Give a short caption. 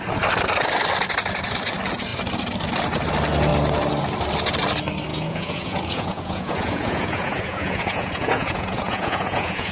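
High-pressure water spray hissing from a pressure washer's gun onto a motorcycle and wet pavement, the hiss swelling and thinning as the jet moves, over the steady hum of the washer's motor.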